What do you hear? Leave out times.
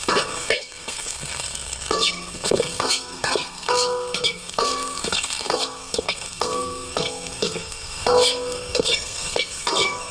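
Steel ladle repeatedly clanging and scraping against a steel wok while stir-frying lemongrass, galangal and chili, each strike leaving the wok ringing briefly, over a sizzle from the pan.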